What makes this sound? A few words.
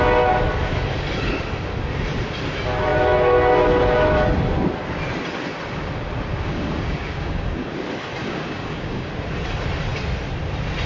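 freight train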